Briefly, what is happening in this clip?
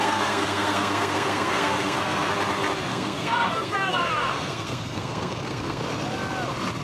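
A large pack of Yamaha WR250R dirt bikes, 250 cc single-cylinder four-strokes, running and being revved together, the engine notes rising and falling.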